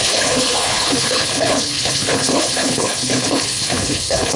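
Chopped onions, curry leaves, green chillies and chana dal sizzling in hot oil in a metal kadai while a metal spatula stirs them, scraping and tapping against the pan several times a second: the tempering stage of making upma.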